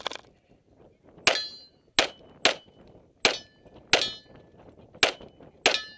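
Pistol shots fired in a quick string, seven sharp cracks about half a second to a second apart, several followed by the brief ringing of steel targets being hit. A short loud clatter comes right at the start.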